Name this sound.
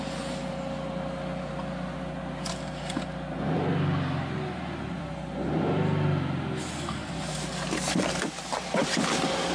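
car engine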